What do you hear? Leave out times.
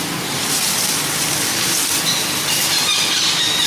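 Forest ambience: faint high chirps and clicks over a steady low hum.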